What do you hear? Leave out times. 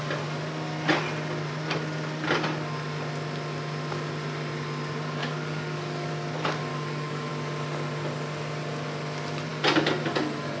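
Hitachi hydraulic excavator's diesel engine running steadily while the machine slews and works its bucket among felled logs.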